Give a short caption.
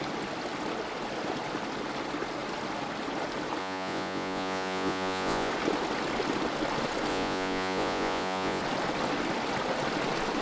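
Creek water trickling and splashing over rocks in a small cascade.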